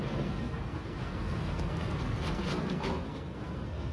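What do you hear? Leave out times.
Dismantled LPG reducer parts being scrubbed by hand in a steel bowl of cleaning fluid.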